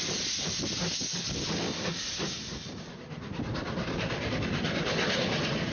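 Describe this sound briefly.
NZR Ab class 4-6-2 steam locomotive working past under power, its exhaust beating under a loud steam hiss.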